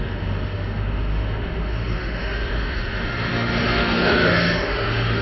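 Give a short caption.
A motor vehicle's engine running close by, a steady low hum.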